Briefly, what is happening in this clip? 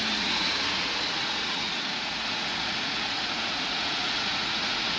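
Massey Ferguson tractor diesel engines working under heavy load while pulling a loaded trolley stuck in sand.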